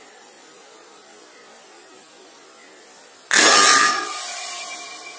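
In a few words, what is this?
air rifle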